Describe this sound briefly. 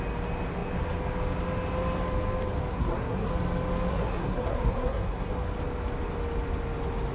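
Engine and road noise heard from inside a vehicle's cabin while driving: a steady low rumble under a humming engine tone that slowly rises and falls.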